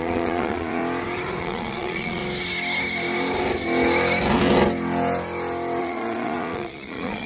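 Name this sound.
car burnout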